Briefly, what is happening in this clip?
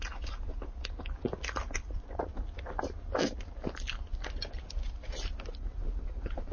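A person biting and chewing crisp, sugar-crusted pastry buns: a dense run of short crackly crunches and mouth sounds.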